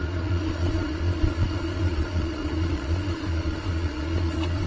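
Steady low mechanical hum with a faint constant tone over a soft noise bed, like a small machine or fan running in the background.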